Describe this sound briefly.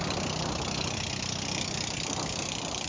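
Motorboat engine running at speed while towing a banana boat, with water rushing and splashing around the hull and the inflatable.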